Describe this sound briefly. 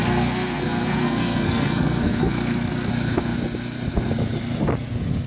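Walk-behind rotary lawn mower running steadily as it circles the lawn on its own.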